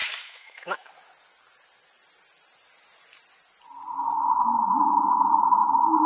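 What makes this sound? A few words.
insect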